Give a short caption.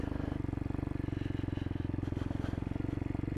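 2020 CSC TT250's single-cylinder engine running at a steady, even speed while the bike is ridden along a dirt trail, with a rapid, regular pulse in its note.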